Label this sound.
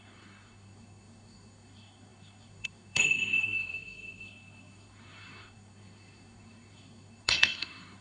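copper ring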